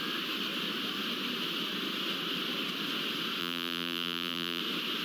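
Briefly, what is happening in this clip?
Many video soundtracks playing on top of one another at once, blended into a dense, steady noise in which no single voice or sound stands out.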